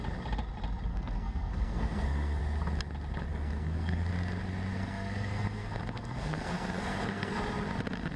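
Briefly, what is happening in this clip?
Front-wheel-drive street-stock race car's engine at racing speed, heard from inside the cockpit over chassis rattle.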